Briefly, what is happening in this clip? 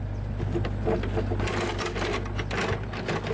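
Excavator engine running steadily under load, with irregular knocks and clatter throughout.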